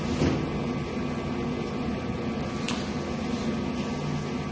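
Steady low hum and hiss of room background noise, with two faint clicks, about half a second in and near the three-second mark.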